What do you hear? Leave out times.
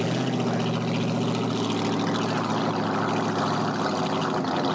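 Inboard V8 of a small flat-bottom race boat idling steadily through its short open exhaust pipes as the boat moves off the launch ramp.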